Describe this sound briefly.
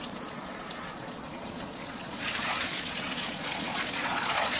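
Garden hose spraying water onto a vinyl projection screen.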